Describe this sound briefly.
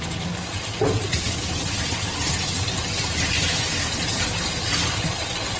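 Chicken pieces with onion and garlic sizzling in a hot pan as they start to cook, with a steady sizzle and scattered sharp pops and spatters.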